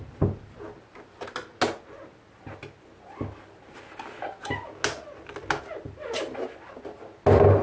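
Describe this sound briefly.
Graco Booster Deluxe booster seat's hard plastic shell being handled and turned over on a tabletop: scattered knocks and scrapes.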